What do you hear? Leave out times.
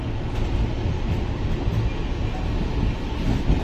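Steady low rumble and hum of an Indian Railways air-conditioned coach, heard from inside the carriage.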